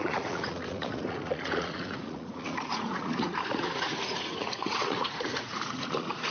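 A hooked pink salmon thrashing at the water's surface right beside a kayak, in continuous, irregular splashing as it is fought and netted.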